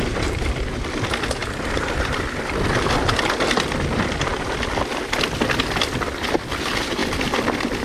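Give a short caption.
Mountain bike ride heard through a microphone buffeted by wind: a continuous, uneven low rumble of wind and tyre noise.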